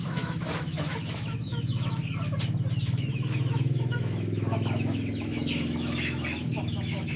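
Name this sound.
rooster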